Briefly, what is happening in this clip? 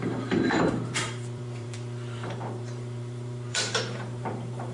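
Steel bar stock and a lathe's four-jaw chuck being handled.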